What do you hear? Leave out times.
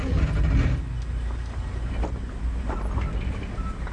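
Off-road 4x4's engine running at low revs as the vehicle crawls over rocks, with short knocks from the body and suspension over the bumps.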